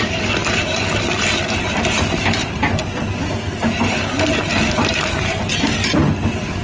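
Wire whisk stirring mushroom cream sauce in a pan, with quick scraping and clicking against the pan as cornstarch is whisked in to thicken the sauce. A louder knock about five and a half seconds in.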